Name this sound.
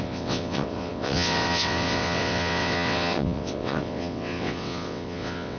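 power window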